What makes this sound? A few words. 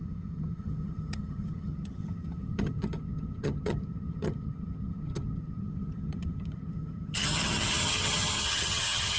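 power drill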